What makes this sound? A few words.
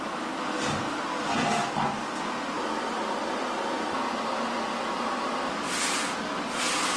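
angle grinder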